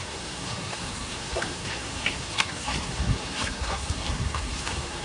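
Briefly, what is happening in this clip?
Small, irregular water splashes and drips as a live baitfish on a short line, at the tip of a long bamboo pole, is skipped and dragged across the river surface. A few soft low rumbles come and go.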